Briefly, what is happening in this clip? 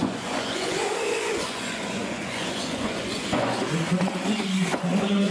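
Radio-controlled monster trucks racing on a concrete track.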